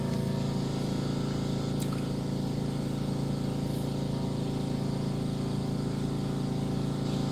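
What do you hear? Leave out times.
A steady low mechanical hum that stays unchanged throughout.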